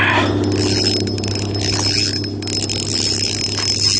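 Spinning fishing reel being cranked, its gears whirring with a steady fine clicking as a hooked fish is reeled in.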